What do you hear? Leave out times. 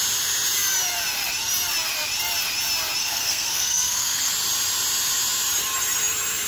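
Handheld Dremel-type rotary tool with a sanding drum grinding a plastic number-plate light housing: a steady high motor whine whose pitch dips and recovers as the drum bites into the plastic.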